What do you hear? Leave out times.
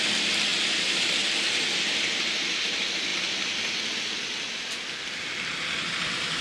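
N scale model trains running on the layout's track, a steady rolling hiss.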